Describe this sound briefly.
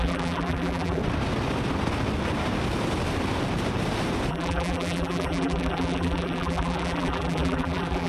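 Steady, loud wind noise over an action camera's microphone on a moving motorcycle, mixed with the motorcycle's running and road noise.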